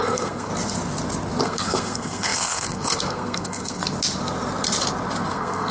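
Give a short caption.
Craft knife picking and scratching at the brown self-adhesive protective paper on a small acrylic case panel, with irregular scratches, ticks and short tearing sounds as the paper is lifted and peeled off.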